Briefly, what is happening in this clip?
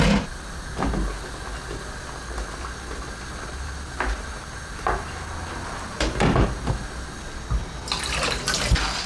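Dry fried peanuts poured in rattling rushes from a bottle and a cup into a metal frying pan.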